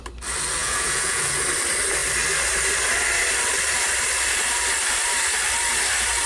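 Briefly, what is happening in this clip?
A few light clicks from handling plastic parts.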